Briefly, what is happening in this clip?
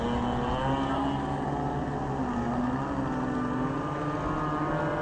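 Radio-controlled model speedboat running fast across open water, its small engine buzzing steadily with the pitch wavering up and down.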